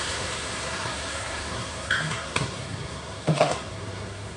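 Sauce and freshly added hot water sizzling in a wok, the hiss slowly fading, with two light clinks of dishes about two seconds in and a louder knock about a second later.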